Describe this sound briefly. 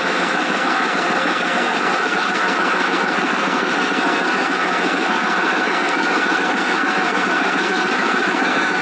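Mantua 0-6-0 'Little Six' HO model steam locomotive running on a roller test stand: its open-frame motor and worm gear whirring steadily, with the drivers spinning on the rollers.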